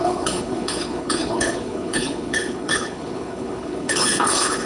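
A metal spoon tapping and scraping against a small clear bowl, in a run of light clinks about two a second as the bowl is emptied, then a louder clatter of several clinks about four seconds in.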